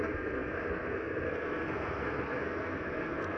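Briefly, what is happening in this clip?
Steady rush of wind and road noise on a bicycle-mounted camera riding at speed, with car traffic running alongside.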